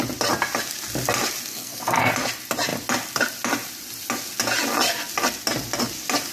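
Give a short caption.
Chopped onions sizzling in a little oil in a non-stick wok, stirred with a spatula that scrapes and taps against the pan again and again.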